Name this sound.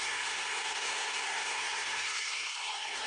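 blow dryer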